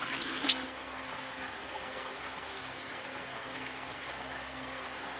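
Creek water running steadily as an even hiss, after a brief sharp noise just under half a second in.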